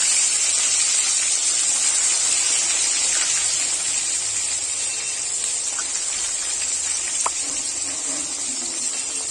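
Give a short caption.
Turmeric-coated eggplant slices sizzling in hot oil in an iron kadai.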